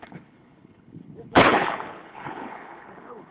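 A single shotgun shot about one and a half seconds in, very loud and sudden, its report dying away over about a second.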